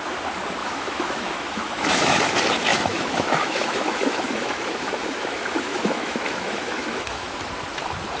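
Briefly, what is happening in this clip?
Shallow rocky stream running over stones: a steady rush of flowing water.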